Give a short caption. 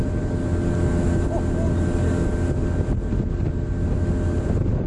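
Motorboat engine running steadily at speed across choppy water, with wind buffeting the microphone.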